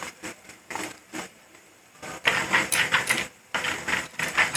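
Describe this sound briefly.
Metal spoon stirring cornflour into water in a plastic bowl, scraping and tapping against the sides in quick, irregular strokes.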